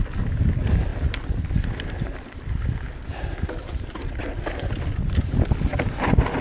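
Mountain bike descending rough dirt singletrack: tyres rumbling over dirt and stones, with frequent clicks and rattles from the bike, and wind buffeting the camera microphone.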